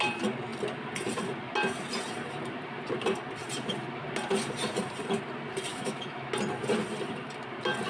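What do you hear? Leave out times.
Wooden spatula stirring and scraping sliced okra, onions and spices around a metal cooker pot.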